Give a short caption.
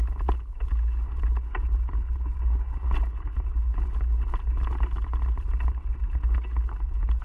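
Mountain bike ridden over a bumpy dirt trail, heard through the riding camera's microphone: a heavy low rumble of wind and vibration, with frequent knocks and rattles from the bike over bumps.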